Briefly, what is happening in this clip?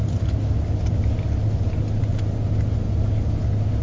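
Steady low drone of a ship's engine machinery, with a few faint clicks of a dog chewing and licking meat from a hand.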